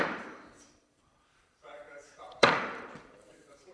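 Two cornhole bags landing on a wooden cornhole board about two and a half seconds apart, each a sharp thud that rings out with echo. A short bit of voice comes just before the second.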